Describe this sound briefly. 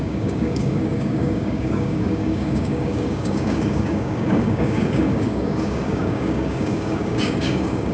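MTR M-train running along the line, heard from inside the carriage: a steady rumble of wheels and running gear with a steady hum.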